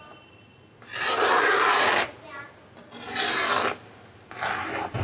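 A wooden spoon scraping across the bottom of an iron kadai while stirring thick, boiling beetroot paste with jaggery: three long rasping strokes, with a short click near the end.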